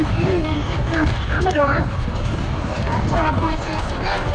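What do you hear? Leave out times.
Steady rush of wind over the microphone of a rider-mounted camera, mixed with tyre noise, as a BMX bike rolls along a dirt race track.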